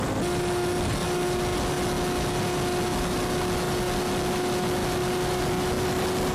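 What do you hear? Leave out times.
Loud, dense rush of wind and pusher-propeller noise picked up by the Mobius camera on board a Skyhunter RC plane in flight.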